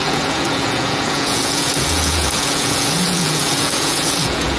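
Chopped garlic, ginger and green chilli sizzling in a little hot oil in a nonstick kadai, a steady hiss that brightens for a few seconds in the middle. A steady low hum runs underneath.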